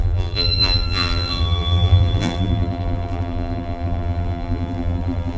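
Otis Hydrofit hydraulic elevator car settling at the landing with a low thud, then a two-tone arrival chime about half a second in, the second tone slightly lower. A few knocks and a steady low hum follow as the single-speed side-opening car door slides open.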